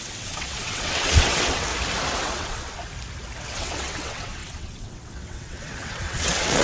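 Wind buffeting the microphone over the rushing wash of small harbour waves. The rushing noise swells twice, about a second in and again near the end, with low thumps of wind on the microphone.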